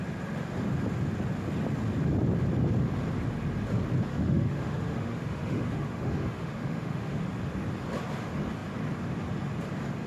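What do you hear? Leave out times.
Motorcycle riding through a road tunnel: steady engine and road rumble, with wind on the microphone.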